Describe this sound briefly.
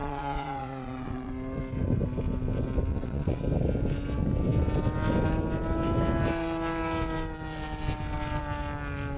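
Radio-controlled Extra 260 model plane's engine and propeller running in flight, its pitch rising and falling slowly as the plane manoeuvres and passes.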